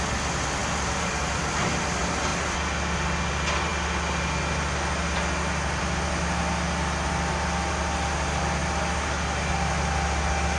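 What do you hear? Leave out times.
Heavy diesel engine running steadily at idle, a low, even hum, such as a truck-mounted mobile crane's engine.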